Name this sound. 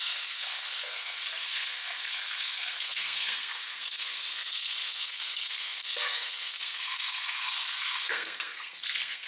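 water tap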